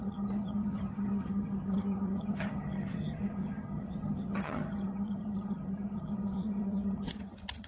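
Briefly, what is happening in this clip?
MIG welder with 0.030 solid wire and shielding gas running a weld bead, a steady crackling arc, to build up fill on a log splitter's beam where the wedge broke off.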